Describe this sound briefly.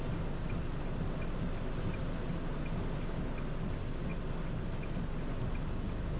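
Heavy rain on a car, heard from inside the cabin: a steady hiss over a low rumble.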